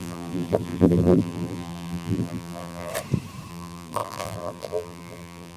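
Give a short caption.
A cleaver-style kitchen knife cutting through carrot and cucumber onto a wooden cutting board.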